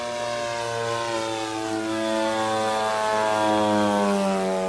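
The 50 cc two-stroke gas engine and propeller of an RC Yak 54 model plane in flight, a steady buzz. Its pitch falls slowly through the middle and it grows a little louder.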